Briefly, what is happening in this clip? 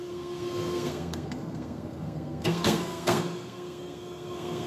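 A powered press runs with a steady hum and comes down on a red-hot steel knife blade about a dozen times at irregular intervals, each stroke a sharp metallic strike, some of them in quick pairs.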